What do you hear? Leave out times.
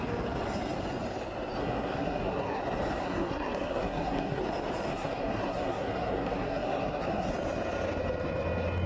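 Railroad grade-crossing warning bells ring steadily over the rumble and wheel noise of passing trains. First comes a Metra commuter train led by an F40PH diesel locomotive.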